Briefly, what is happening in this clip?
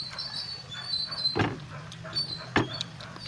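Close-miked mouth sounds of a person eating with his hands: scattered wet smacks and clicks of chewing and lip-smacking.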